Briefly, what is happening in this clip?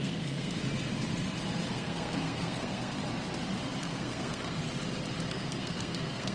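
N-scale model trains running on a modular layout: a faint steady whir of the small locomotive motors and wheels on the rails, with a few scattered clicks.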